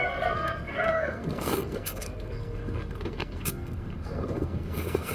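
A rooster crows once, a call of about a second and a half at the start, followed by a few sharp clicks, one louder near three and a half seconds in.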